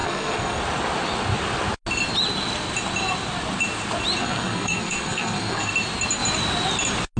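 A train's low running noise from the cab for about two seconds. After a sudden cut, quiet outdoor ambience with a faint high whistle that slowly falls in pitch and short high chirps repeating every half second or so.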